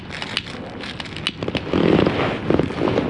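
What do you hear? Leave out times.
A small kindling fire of tissue paper and hinoki sticks just catching in a Firebox stove, crackling unevenly.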